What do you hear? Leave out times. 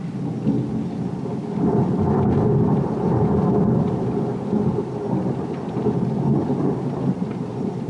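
Thunder rolling in long low rumbles over steady heavy rain.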